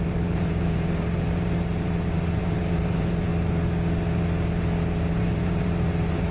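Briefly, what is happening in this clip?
Single-engine light aircraft's piston engine and propeller running steadily in flight, heard inside the cabin as a constant even-pitched drone.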